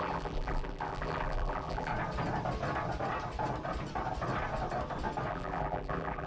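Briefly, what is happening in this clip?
A 1908 steam donkey logging engine running under load as it winds cable onto its drum to drag logs: a dense, continuous clatter of gears and machinery over a steady low rumble.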